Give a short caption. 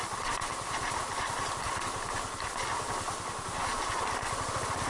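TVS Apache RTR 200's single-cylinder engine running steadily as the bike rides a rough dirt track. Sharp knocks and rattles come now and then as the bike jolts over ruts and stones.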